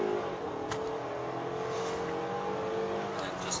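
A Lincoln's engine pulling hard under full acceleration, heard from inside the cabin, its note rising slowly as the car gains speed toward 60 mph.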